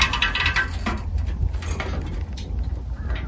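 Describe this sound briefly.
Stovepipe damper being turned by its handle.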